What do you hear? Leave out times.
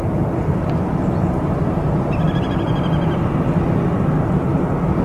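Airbus A319 airliner taxiing at idle power, its jet engines a steady low rumble. A few short bird chirps over it.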